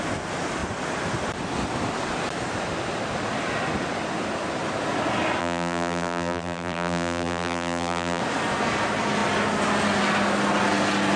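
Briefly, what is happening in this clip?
Heavy surf breaking continuously, with wind buffeting the microphone.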